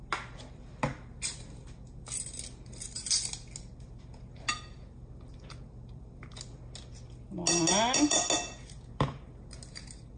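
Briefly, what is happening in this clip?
Horseradish squeeze bottle and metal measuring spoon being handled over a glass bowl.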